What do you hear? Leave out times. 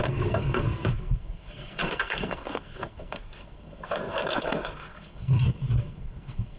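Hand tools working on bolts in a car engine bay: scattered metallic clicks and scrapes.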